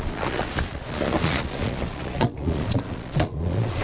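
Rustling handling noise as the camera and presenter move inside the van, with two short knocks about halfway through and a second later.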